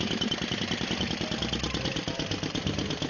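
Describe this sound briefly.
1912 Flanders 4 single-cylinder motorcycle engine running with a rapid, even beat.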